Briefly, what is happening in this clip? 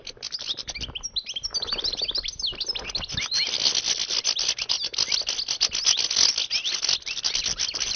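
European goldfinches twittering and singing.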